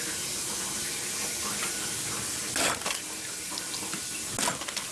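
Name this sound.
handling noise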